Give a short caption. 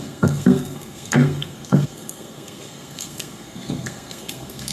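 Wooden spoon mixing curry into rice in a ceramic bowl.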